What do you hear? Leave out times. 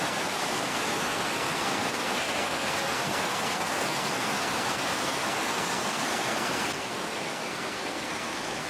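River water rushing steadily over a series of low stepped rock cascades.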